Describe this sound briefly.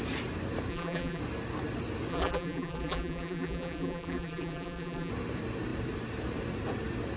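Steady low rumble of a shop heater running, with a few faint metallic clinks as a camshaft is eased by hand through the cam bearings of a 350 small-block.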